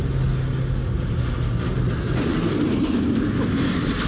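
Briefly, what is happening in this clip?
Car engine running and revving, heard from inside the cabin.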